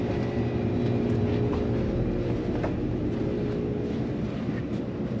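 Steady mechanical hum of the shop's drinks coolers and chest freezers running, with a few faint light ticks.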